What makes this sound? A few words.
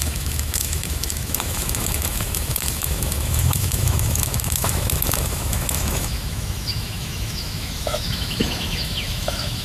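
campfire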